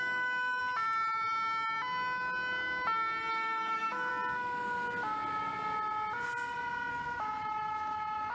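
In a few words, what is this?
siren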